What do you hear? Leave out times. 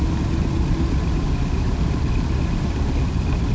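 Boat's outboard motor running steadily at trolling speed: a constant low rumble with a faint steady whine above it.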